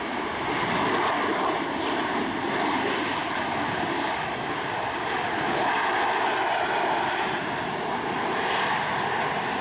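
Airbus A319's CFM56 turbofan engines running loud as the airliner rolls along the runway: a steady rushing noise with whining tones over it, easing off near the end.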